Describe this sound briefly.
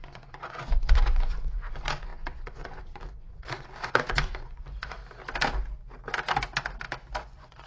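Plastic housing of a Lindhaus HF6 canister vacuum being handled and turned over by hand: irregular clicks, knocks and rustles of plastic parts and cord.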